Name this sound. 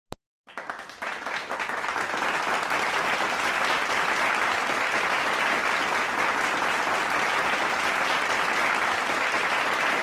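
applause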